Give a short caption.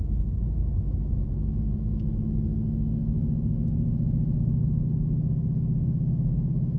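Ford Mustang GT's V8 engine heard from inside the cabin while cruising.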